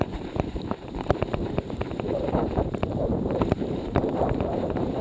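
Wind buffeting the microphone of a handlebar-mounted action camera while cycling through a snowstorm: a loud, constant rushing, broken by frequent sharp clicks and knocks.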